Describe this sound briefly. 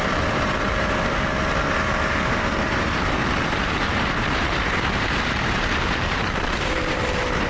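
Loud, steady wind rush on the microphone at highway speed on a 2023 Yamaha R1, with the bike's inline-four engine running steadily beneath it.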